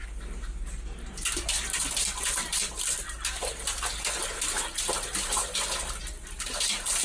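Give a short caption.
Husky puppy splashing in a steel pot of water.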